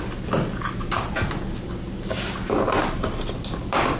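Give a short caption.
A handful of light, short knocks and rustles of small objects being handled and set down on a desk in a small room.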